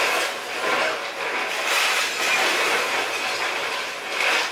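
Komatsu excavator demolishing a house: a continuous clatter and crunching of breaking wood and debris, with a level that rises and falls.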